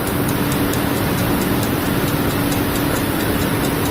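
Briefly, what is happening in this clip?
Junghans wall clock movement with a balance-wheel escapement, ticking faintly in quick, even beats. Its balance is swinging with a low amplitude, which the repairer fears means it will never run accurately and hopes will improve as it runs in.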